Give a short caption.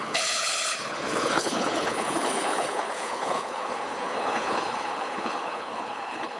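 PESA 620M diesel railbus passing.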